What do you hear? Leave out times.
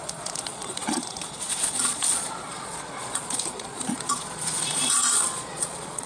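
A metal pot clinking and knocking now and then as palm toddy is poured from it into a clay pot.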